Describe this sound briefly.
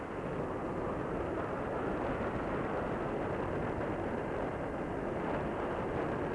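A Slow Flyer 1400 RC plane's motor and propeller, heard loudly from its onboard camera over heavy wind rush. The motor's whine wanders slowly up and down in pitch.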